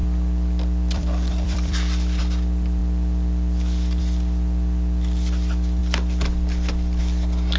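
Steady low electrical hum, with a few faint taps and rustles of card stock being pressed down and handled.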